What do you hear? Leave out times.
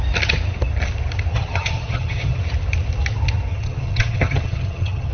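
Outdoor ambience: a steady low rumble, like wind on the microphone, with scattered short clicks and crackles.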